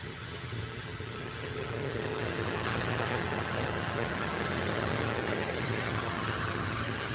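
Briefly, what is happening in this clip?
Avant 700-series compact loader's engine running steadily as the machine drives, with a low steady hum.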